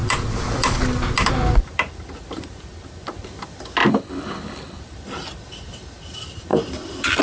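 A hand screwdriver tightening a drywall screw into a 3D-printed plastic end cap, clicking about every half second with each turn. Later come a few faint knocks as the screwdriver and the finished tool are handled on a wooden workbench.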